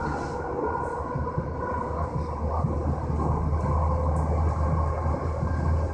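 Interior of a VTA light-rail car running at speed: a steady rumble of wheels on track with a steady whine from the running gear. A short rising sound comes near the end.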